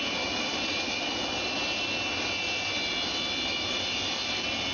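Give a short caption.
Antonov An-225 Mriya's D-18T turbofan engines running on the ground: loud, steady jet noise with several high whines.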